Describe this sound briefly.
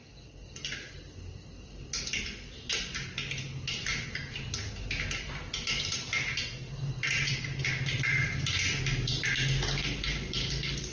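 Mustard and cumin seeds popping and crackling in hot peanut oil in an aluminium pressure cooker as the tempering starts. A few scattered pops come first.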